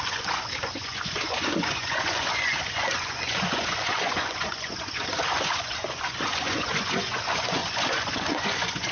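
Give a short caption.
Many live tilapia thrashing in shallow water inside a net, giving irregular wet slaps and splashes as hands grab them and lift them out.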